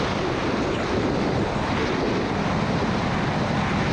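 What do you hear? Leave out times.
Sea-Doo RXP 215 personal watercraft running hard at high speed, its engine and jet drive buried in a loud rush of wind and water on the bow-mounted camera's microphone.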